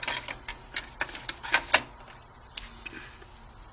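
Handling noise: a run of light clicks and knocks, with a few sharper ones between one and two seconds in, then quieter for the last couple of seconds.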